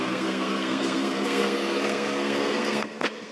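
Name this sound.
car engine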